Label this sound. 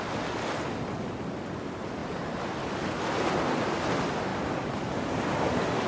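ocean waves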